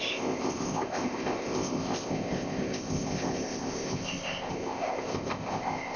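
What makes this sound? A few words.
train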